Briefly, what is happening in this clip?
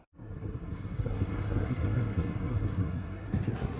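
Gill-net fish tug underway on open water: a steady engine rumble under wind and spray rushing along the hull.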